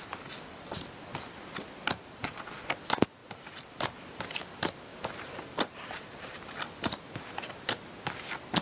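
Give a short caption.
A small hand of playing cards being shuffled and handled on a carpet.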